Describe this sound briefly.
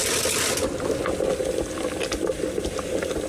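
Sauce bubbling in an electric multicooker pot, with scattered light clicks and scrapes of a spoon stirring against the pot.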